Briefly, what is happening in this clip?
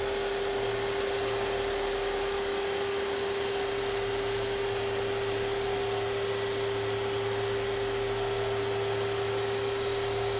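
A sander thicknesser's sanding drum and a vacuum dust extractor run together while an ash bow laminate on a sledge is fed slowly through to sand its taper. This gives a loud, steady whirring hum.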